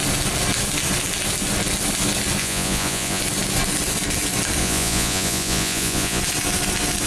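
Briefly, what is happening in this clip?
Electric welding arc crackling and hissing steadily without a break, over a steady machine hum.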